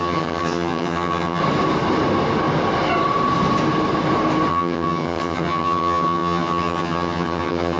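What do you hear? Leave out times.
Shin-Keisei 8000 series electric train running steadily, heard from the cab. Wheels roll on the rails with occasional short clicks over rail joints, and a steady whine sits over the running noise.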